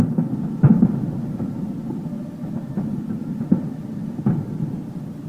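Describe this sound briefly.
Distant fireworks going off in scattered, irregular bangs, about a dozen over a low continuous rumble.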